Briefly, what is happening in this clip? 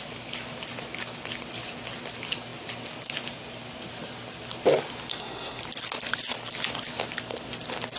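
Boston terrier crunching and chewing a raw carrot: irregular crisp crunches and bites.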